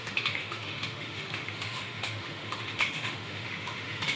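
Ground onion paste sizzling in hot oil in a nonstick kadhai, with a steady hiss throughout. A metal spoon clinks and scrapes against a steel bowl several times as the paste is scraped out into the pan.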